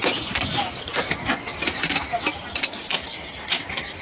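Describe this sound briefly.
Hand sledgehammer striking a glowing steel strip cut from a bearing on a steel anvil post.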